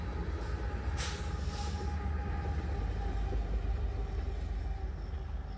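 Rear distributed-power locomotives of a loaded coal train, BNSF SD70ACe and ES44AC diesels, passing close along with loaded coal hoppers, with a steady deep rumble of engines and wheels. A brief hiss comes about a second in.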